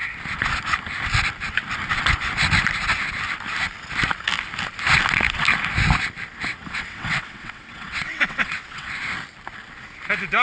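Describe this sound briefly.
Skis hissing and swishing through deep powder snow, with scattered clicks and knocks of skis and poles. There are a few louder rushes.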